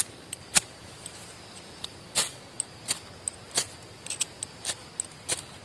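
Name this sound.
dry tinder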